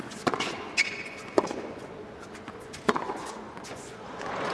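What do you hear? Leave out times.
Tennis rally on a hard court: about five sharp ball strikes and bounces, racket hits crisp against a quiet arena.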